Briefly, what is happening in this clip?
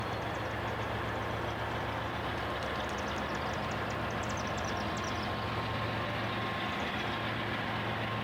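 Distant BNSF intermodal train's lead GE diesel locomotives approaching at speed, a steady low engine drone that slowly grows louder.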